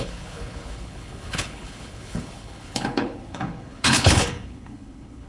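A heavy card-key door being opened and let close: scattered clicks and knocks of the handle and latch, then a loud clunk about three and a half seconds in as the door shuts.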